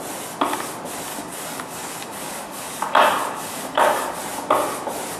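Rubber brayer being rolled back and forth through printing ink to ink a printing plate: a sticky rolling hiss, with a sharper swish at the start of each stroke. The strokes come closer together and louder in the second half, roughly one every three-quarters of a second.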